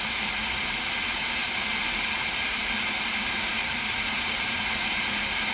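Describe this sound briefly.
Steady rush of air streaming over a glider's canopy in flight, heard from inside the cockpit.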